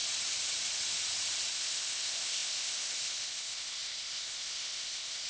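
Steady rushing-air hiss from industrial air-handling plant (dust extraction and compressed-air equipment), dropping slightly in level about three and a half seconds in.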